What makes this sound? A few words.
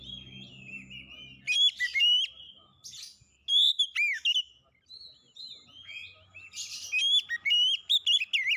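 magpie-robin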